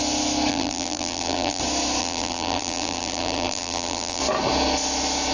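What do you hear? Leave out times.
Paint spray gun hissing in long bursts with short breaks as epoxy primer is sprayed, over the steady hum of a shop exhaust fan.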